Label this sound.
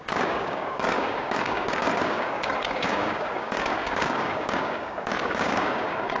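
fireworks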